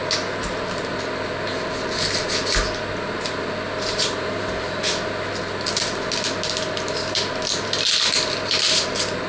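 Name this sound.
onion peeling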